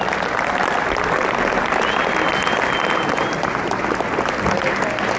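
Audience applauding: dense, steady clapping that eases off slightly near the end.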